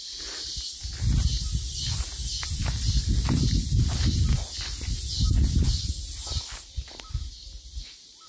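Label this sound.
thrush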